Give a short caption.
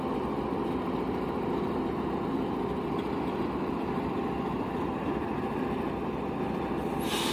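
Freight train rolling through a grade crossing, its wheels running on the rails in a steady rumble.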